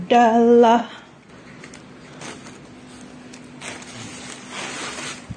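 Thin plastic carry bag (kresek) rustling and crinkling in several short bursts as it is handled, the longest near the end.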